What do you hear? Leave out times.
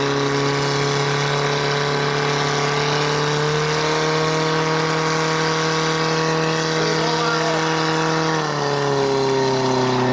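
Portable fire pump engine running.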